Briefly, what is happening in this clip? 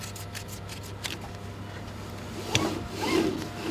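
Hand tools working on a scrapped car's door pillar and seatbelt as the belt is taken out.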